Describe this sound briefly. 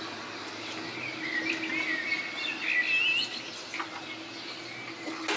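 Small songbirds chirping in short bursts of quick notes, several times over, with a few sharp knocks.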